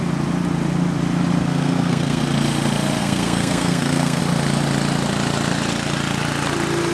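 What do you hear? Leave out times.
Ridable live-steam miniature locomotive venting steam.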